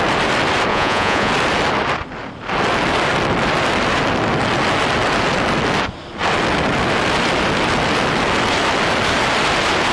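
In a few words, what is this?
wind noise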